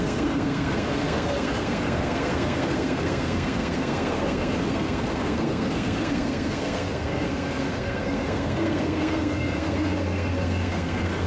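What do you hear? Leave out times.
Freight train of autorack cars rolling steadily past a grade crossing: a continuous rumble and clatter of steel wheels on rail.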